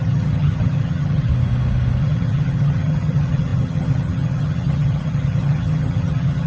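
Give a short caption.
A motor running steadily nearby, a low unchanging hum.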